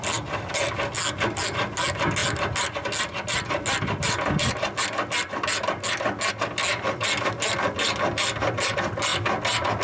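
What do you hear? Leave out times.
Hand ratchet wrench clicking in a fast, even run as a fastener on a car's exhaust heat shield is tightened.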